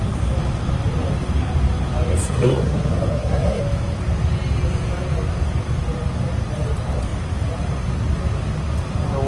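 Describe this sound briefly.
Steady low rumble of a glassblowing studio's furnace burners and exhaust fans, running on without change.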